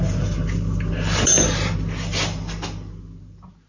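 A hand tool clinking on metal at the lathe's collet chuck: small faint clicks, then one sharp clink about a second in, over a low steady hum that fades out near the end.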